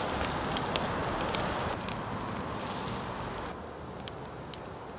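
Hamburger patties sizzling on a steel grate over a wood fire, with sharp pops and crackles from the burning wood. The sizzling hiss drops away a little under four seconds in, leaving scattered crackles.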